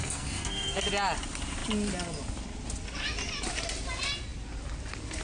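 People's voices talking, with a brief total cut-out in the sound just after the start.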